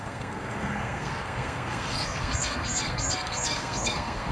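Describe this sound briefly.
A bird calling.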